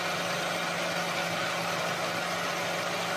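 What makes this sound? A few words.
blender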